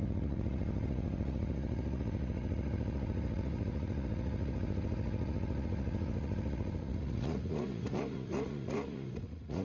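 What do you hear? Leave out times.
Aprilia Tuono V4 1100 Factory's V4 engine through an SC Project SC1-R exhaust, idling steadily.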